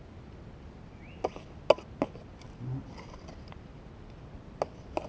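Hands and a plastic scoop working loose, gravelly soil: a few sharp knocks and scrapes, the loudest about two seconds in, with two more near the end. A faint short rising chirp comes about a second in.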